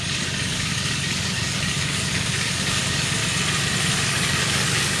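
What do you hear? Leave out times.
Miniature steam locomotive hauling passenger carriages approaches along the track.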